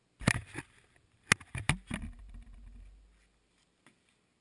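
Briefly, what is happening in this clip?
Close handling noise of an action camera being set down and adjusted on the floor.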